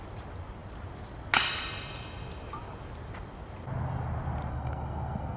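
A disc striking a metal disc golf basket: one sharp metallic clang that rings for about half a second. A few seconds later a steady low rumble sets in.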